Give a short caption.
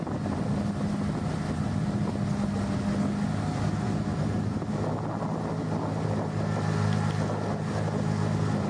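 Outboard motor of a small river boat running steadily under way, with wind noise on the microphone.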